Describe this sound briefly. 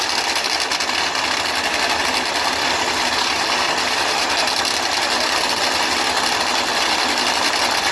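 Nitromethane-burning supercharged V8 engines of NHRA Funny Cars idling on the starting line, a loud, steady, rapid chatter with no revving.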